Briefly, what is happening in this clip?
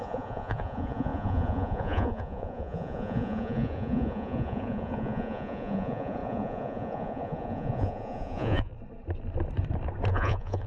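Scuba diving heard underwater through a camera housing: a diver's exhaled bubbles gurgling and regulator breaths over a steady low rumble.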